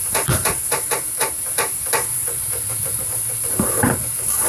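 Irregular light clicks and ticks, with one sharp knock about half a second in. Near the end, a hand grabbing the phone adds a rustle of handling noise.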